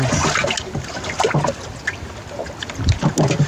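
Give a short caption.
Water slapping against the hull of a small open fishing boat at sea, in irregular splashes and knocks, with wind on the microphone.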